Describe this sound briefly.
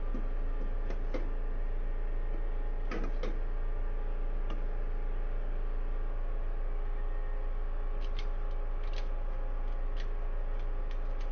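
Swiss electric yam and fufu pounding machine running, a loud steady motor hum with a few scattered light clicks and knocks.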